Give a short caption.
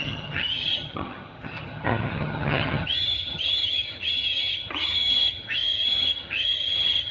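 Piglet squealing in distress as it is held by the legs for castration.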